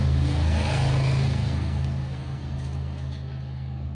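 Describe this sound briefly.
5-inch gauge model of an SBB Ce 6/8 III Krokodil electric locomotive running on its track, its drive humming steadily and its wheels rolling on the rails.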